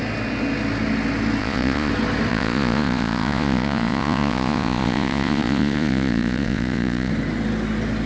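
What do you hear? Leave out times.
Engine of a passing Parks Canada work barge running steadily, growing louder as it comes close.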